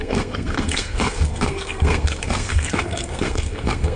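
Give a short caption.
Close-miked eating sounds: wet chewing and lip-smacking of rice and curry eaten by hand, with fingers squelching as they mix rice on the plate, as a quick series of sharp little clicks and smacks.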